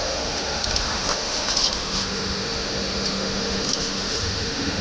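Steady background hum with faint steady tones, broken by a few light clicks about one and two seconds in and again near four seconds.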